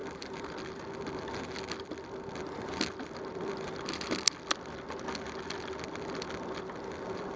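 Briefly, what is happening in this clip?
Bicycle riding noise: tyres rolling over a rough road with a steady hum, the bike and camera mount rattling, and a few sharp knocks over bumps.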